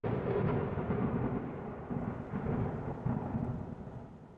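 Wind buffeting the microphone: a low, uneven rumble that fades toward the end.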